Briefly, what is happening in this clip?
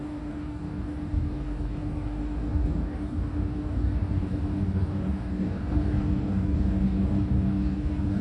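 Canal tour boat's motor running at low speed as the boat moves through a lock: a steady hum over a low rumble.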